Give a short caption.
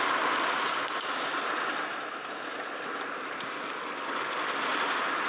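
Heavy hurricane rain pouring down in strong wind gusts.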